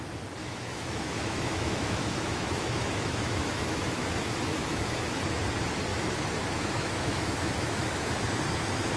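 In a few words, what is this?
stream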